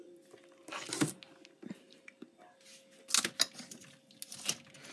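Plastic-wrapped meat and a plastic tub being handled: a few short crinkles of plastic packaging and light knocks as the joints are set onto a fridge shelf, over a faint steady hum.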